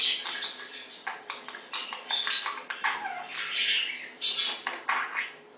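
Budgerigars chattering and warbling: a fast, uneven run of clicks, chirps and squawks.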